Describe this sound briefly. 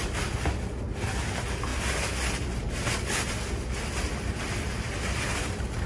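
Plastic bags crinkling and foam packing peanuts shifting as wrapped items are lifted out of a cardboard box, a steady rustle with short crackles throughout.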